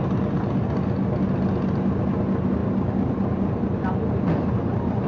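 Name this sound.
boat engine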